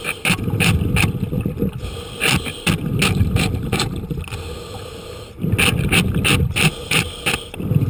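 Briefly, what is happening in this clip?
Underwater scraping of compacted barnacle growth off a boat's keel.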